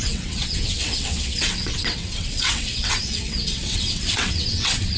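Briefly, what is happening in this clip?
Small birds chirping continuously in quick, short falling notes.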